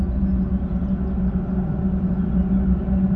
a pipe through ones of the concrete supports of the koroški (corinthian) bridge, presumably there to diminish wind resistance.
Slovenia, 16 June 2012, ~15:00